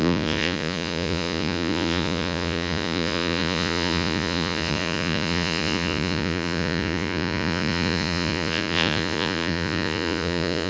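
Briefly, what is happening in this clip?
Kobelco SK200 excavator's diesel engine running steadily as it digs and swings, with a sustained tone over the engine noise and a few sharp knocks.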